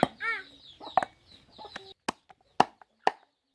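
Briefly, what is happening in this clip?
Chickens clucking.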